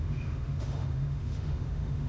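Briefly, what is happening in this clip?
Steady low rumble of street traffic and engines, with a few faint clicks.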